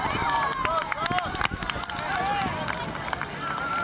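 Overlapping shouts and calls of players and spectators at a youth soccer match, no words clear, with a few brief sharp knocks among them.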